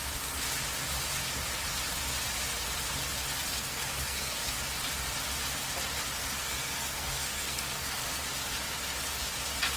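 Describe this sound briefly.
Chicken, bacon and mushrooms sizzling steadily on a hot Blackstone flat-top griddle.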